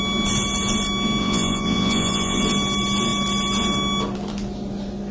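Eclipse Forcee 400 electrosurgical unit sounding its steady activation tone in desiccation mode, with the hissing sizzle of chicken tissue under the pencil electrode. Both stop together about three and a half seconds in, when the foot switch is released; a low steady hum remains.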